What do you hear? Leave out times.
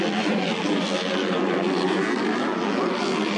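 Several modified underbone motorcycles racing on a dirt grasstrack, their engines revving with pitch climbing and falling as they accelerate and back off.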